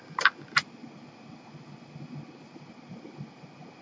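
Two light, sharp clicks about a third of a second apart in the first second, from a trading card in a rigid plastic holder being handled with cotton-gloved hands; after that only faint low room noise.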